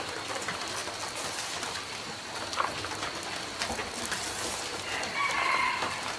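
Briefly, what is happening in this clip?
Domestic chickens calling.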